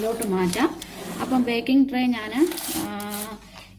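A woman talking in Malayalam; speech is the main sound throughout.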